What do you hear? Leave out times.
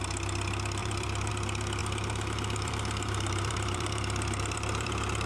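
Ford farm tractor's diesel engine running steadily as the tractor drives through mud on cage wheels, growing louder as it comes closer.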